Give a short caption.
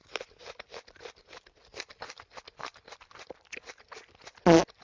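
Groundhog crunching on a carrot: a run of quick, irregular crunchy chewing clicks.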